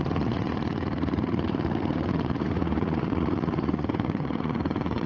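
A steady engine-like rumble runs unchanged throughout, with a fast, even pulsing in it.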